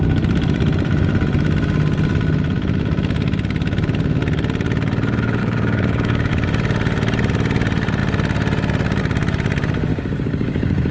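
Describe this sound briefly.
Kubota walking tractors' single-cylinder diesel engines running steadily under load, hauling trailers of rice sacks through a muddy field.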